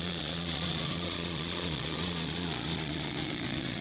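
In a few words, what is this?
vehicle engine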